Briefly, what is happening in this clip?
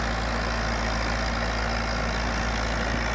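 IMT 577 DV tractor's diesel engine running steadily while pulling a three-shank subsoiler through the field, growing slightly louder as it comes closer.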